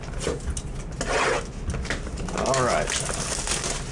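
Plastic wrap on a trading-card hobby box crinkling and tearing as it is handled and opened, with light clicks of the box being picked up.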